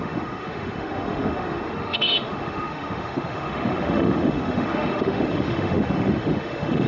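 ATR 72 twin-turboprop airliner climbing out after takeoff, its engines and propellers droning with a faint steady whine, growing louder from about halfway through as it comes overhead.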